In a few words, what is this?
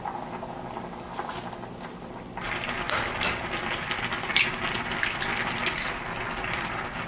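boiling pot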